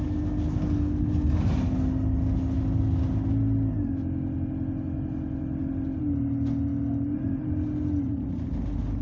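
On-board sound of a single-deck bus's diesel engine and driveline running as the bus drives along, a steady low rumble under a strong whine. The whine shifts pitch a few times, about three and a half seconds in and twice more near the end.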